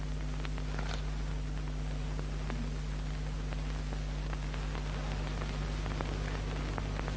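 Steady low electrical hum under an even hiss, with a few faint clicks scattered through.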